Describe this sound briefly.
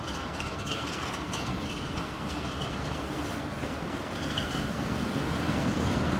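Freight train of loaded flatcars rolling steadily past: a continuous rumble of steel wheels on rail with clickety-clack over the joints, and a few brief faint squeals from the wheels.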